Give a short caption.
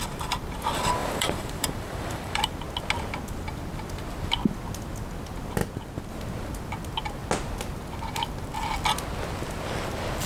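A UCO candle lantern being handled and lit with a wooden match: scattered small sharp clicks and light rustles.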